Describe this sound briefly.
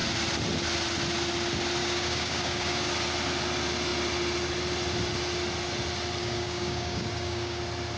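Steady vehicle engine and road noise with a constant whine.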